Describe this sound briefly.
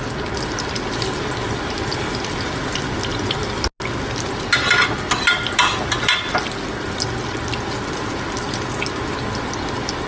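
Grilled eggplants topped with ground beef frying in oil in a nonstick skillet: a steady sizzle.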